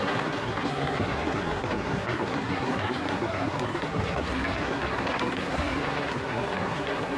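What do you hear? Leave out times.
Steady rain falling, with scattered drop ticks.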